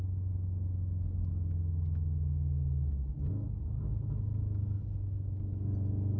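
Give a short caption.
Subaru EJ20X 2.0-litre turbocharged flat-four in a 2011 WRX, heard from inside the cabin while driving through a single-exit Tomei exhaust.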